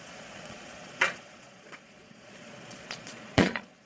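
A few sharp knocks at a blacksmith's anvil: one a little over a second in, a couple of faint taps, then the loudest about three and a half seconds in with a short ring, as a red-hot bar is brought onto the anvil.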